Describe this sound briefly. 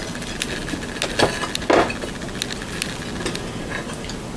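Metal forks clinking and scraping against ceramic dinner plates in short, scattered knocks, a few of them louder, over a quiet room.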